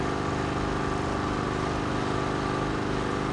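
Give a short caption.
Engines running steadily, a constant drone with an even hum.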